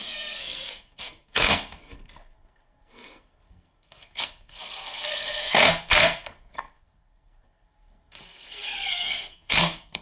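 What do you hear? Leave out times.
Makita 18V cordless driver driving three screws into plywood, one after another.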